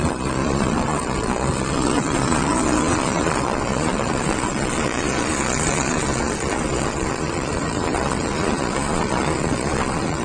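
Wind rushing over the microphone of a moving motorcycle, with the bike's engine running steadily underneath.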